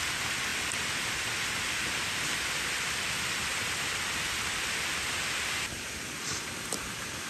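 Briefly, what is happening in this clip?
Steady rush of water spilling down a dam's concrete spillway.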